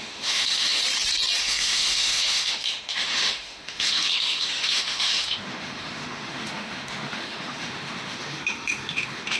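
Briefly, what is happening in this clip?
Paddy snails tipped into a wok of simmering sauce.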